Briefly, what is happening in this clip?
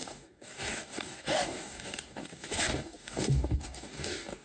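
Nylon gear being handled: rustling and scraping of fabric as a flat black case is slid into a plate carrier's zippered admin pouch. Irregular sharp clicks and knocks come through it.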